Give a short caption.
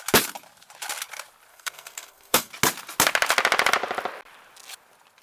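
Small-arms gunfire from infantry rifles.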